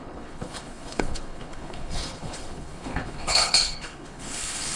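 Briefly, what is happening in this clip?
Bar tools and dishes being handled: clinks, clatters and sharp knocks.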